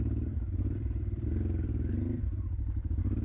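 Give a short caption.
Honda Transalp's V-twin engine pulling the bike up a salt-crusted track.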